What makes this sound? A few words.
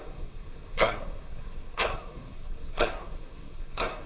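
clock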